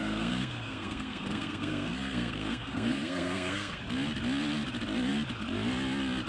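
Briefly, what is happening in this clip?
Motorcycle engine heard from the rider's position, revving up and easing off again and again while under way, with wind rushing over the microphone.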